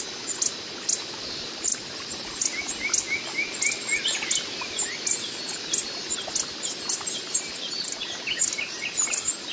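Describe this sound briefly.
Coppery-headed emerald hummingbird calling: an irregular, rapid run of short, sharp, high-pitched chips, over a steady high insect hum.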